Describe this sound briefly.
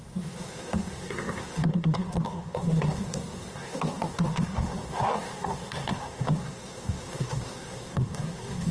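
Irregular taps, clicks and knocks of a laptop and its display cable being handled and plugged in on a lectern, picked up close by the lectern microphone.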